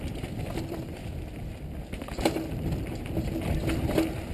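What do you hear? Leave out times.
Mountain bike descending a dirt singletrack, heard from the rider's helmet.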